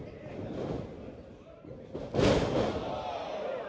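A wrestler's body hitting the ring mat, one loud thud about two and a half seconds in, with crowd voices shouting around it.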